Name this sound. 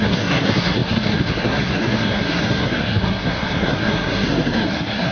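passenger train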